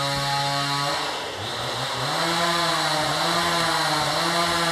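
Chainsaw engine idling steadily. About a second in, its speed sags and falters, then picks back up and wavers a little before settling back to a steady idle.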